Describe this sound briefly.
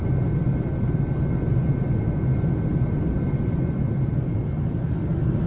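Steady drone of a Boeing 777-300ER's GE90 turbofan engines and rushing airflow, heard inside the cabin beside the engine.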